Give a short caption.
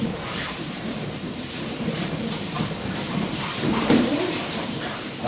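Indistinct chatter of children's and adults' voices with scuffing and light knocks of bodies and judogi on the tatami mats during a group crawling drill.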